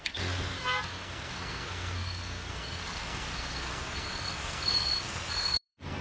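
Road traffic: a vehicle engine running low and steady, a short horn toot about half a second in, and a faint high beep repeating about every half second. The sound drops out for a moment near the end, then the traffic noise goes on.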